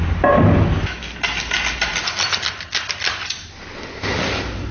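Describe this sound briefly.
Hand tools knocking and clicking against a steel axe head on a wooden handle.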